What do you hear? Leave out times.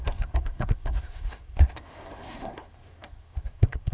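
Fingertips tapping quickly on the printer's plastic paper-support flap.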